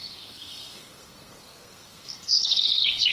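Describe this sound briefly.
A songbird singing.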